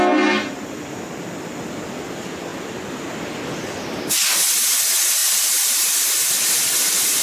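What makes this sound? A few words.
air horn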